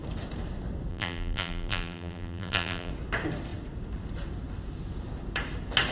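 Chalk writing on a blackboard: short scratchy strokes and taps in small clusters, with a gap of about two seconds in the middle, over a steady low room hum.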